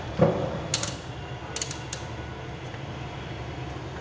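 A multimeter and its test leads being handled: a knock about half a second in, then a few sharp clicks around one and two seconds in, over a steady low hum.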